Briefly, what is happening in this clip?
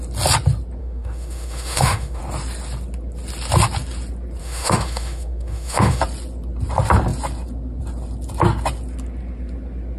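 Chef's knife slicing through bundled dallae (Korean wild chives) onto a wooden cutting board.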